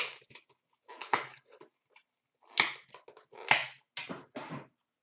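Hands handling trading card boxes and packaging: a series of about six short, sharp rustles and clatters.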